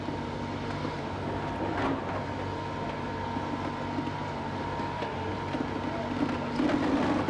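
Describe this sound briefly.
Crawler excavator's diesel engine running as it tears down a brick house, with masonry and roof timbers cracking and crashing down. The rumble of falling rubble builds up.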